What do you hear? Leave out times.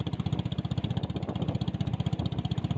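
Small boat's engine running steadily while the boat moves across open sea, with water rushing along the hull.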